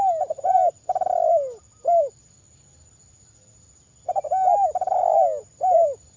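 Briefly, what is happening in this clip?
Spotted doves (tekukur) cooing in repeated phrases of several short notes, each note falling in pitch.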